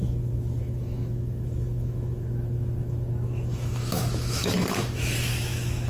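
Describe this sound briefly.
Small plastic clicks from handling a diamond-painting drill tray, resin drills and a drill pen.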